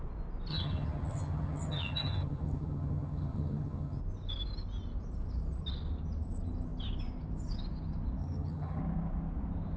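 Small songbirds chirping in short, scattered calls over a steady low rumble.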